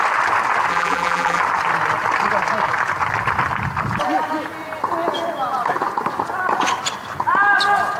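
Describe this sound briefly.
Professional tennis rallies.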